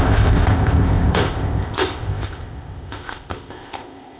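Metal keys and a steel split ring clinking as they are handled: a few sharp clicks, the two loudest about a second and a half and two seconds in, with fainter ones later, over a low rumble that fades out.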